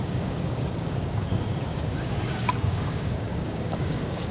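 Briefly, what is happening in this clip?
Outdoor ambience of birds calling, short high chirps repeating over a steady low rumble.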